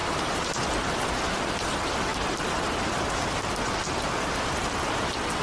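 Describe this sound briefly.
Steady rain: an even hiss with many small, sharp drop ticks scattered through it.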